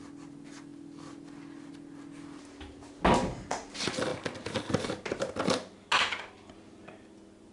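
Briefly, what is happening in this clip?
Kitchen handling noises from preparing food.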